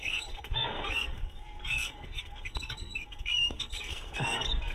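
Charcoal fire crackling with scattered sharp pops under pork belly roasting on a spit, with birds chirping in short repeated calls.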